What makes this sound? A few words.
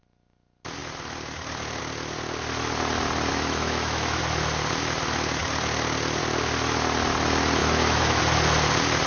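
airplane engine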